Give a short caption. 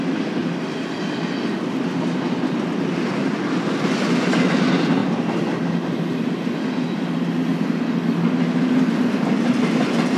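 Freight cars of a BNSF intermodal train rolling past, steel wheels clicking over the rail joints, with a steady rumble that swells louder a few times.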